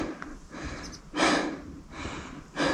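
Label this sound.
breathing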